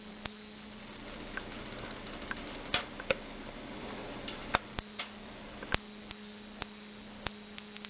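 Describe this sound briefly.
Sharp, irregular snapping clicks of high-voltage discharges as a disposable-camera flash tube is held against the grid of a 2300-volt electric bug zapper, flashing with each spark, over a steady low hum.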